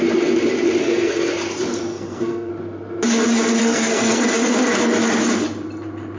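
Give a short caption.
Drill press running a hole saw through thin sheet steel.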